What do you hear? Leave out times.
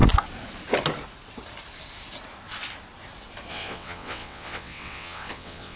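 Scattered knocks and clicks in a small room, a handful of them loud.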